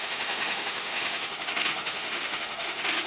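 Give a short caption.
Compressed-air spray gun spraying clear coat.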